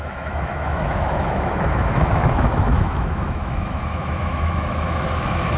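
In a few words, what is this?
semi-truck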